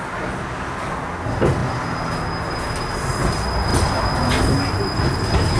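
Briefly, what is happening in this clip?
Running noise inside a 71-933 "Lev" low-floor tram, growing louder as it picks up speed, with a high steady wheel squeal and scattered clicks from the rails.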